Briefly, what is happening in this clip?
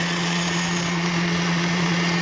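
Electric blender motor running steadily at full speed, blending a lemon-and-mint lemonade, with a steady hum and a high whirr.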